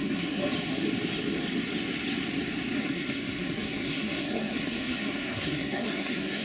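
Road traffic, cars and a van passing one after another close by, a continuous tyre and engine rumble, with small birds chirping faintly above it.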